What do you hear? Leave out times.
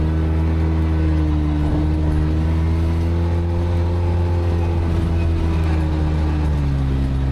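A side-by-side UTV's engine running steadily on a gravel trail.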